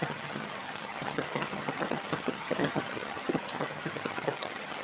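Heavy rain falling on wet ground and puddles: a steady hiss broken by many irregular drops splatting close by.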